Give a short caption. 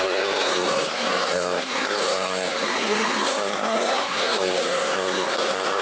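Electric rotor-type garden shredder chewing a thick branch. The motor's pitch repeatedly dips and recovers as the rotor bites into the wood, with occasional sharp cracks.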